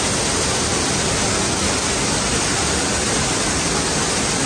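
Steady rushing of falling water, an even hiss with no breaks or changes.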